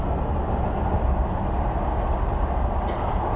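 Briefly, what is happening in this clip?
Sheffield Supertram heard from inside the car: a steady low rumble of wheels on rails.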